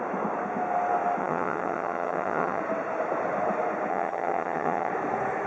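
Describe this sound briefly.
Yamanote Line E231-500 series electric train approaching and running past below on the rails, growing slightly louder.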